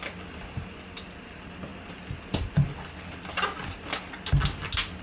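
Clear plastic wrapping on a baseball bat being handled and pulled at, giving irregular crinkles and rustles, with a couple of dull knocks about two and a half and four and a half seconds in.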